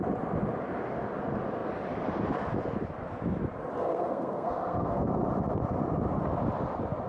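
Skateboard wheels rolling over a concrete skate park surface: a steady, rough rumble with a few light clicks as the wheels cross the joints in the slab.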